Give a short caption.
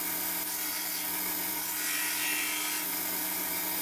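Belt grinder running while a forged steel san mai knife blank is ground against the abrasive belt.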